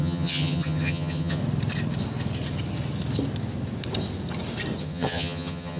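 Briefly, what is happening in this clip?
Scattered light metallic clicks and clinks of hand tools being handled at a motorcycle engine during a valve clearance adjustment.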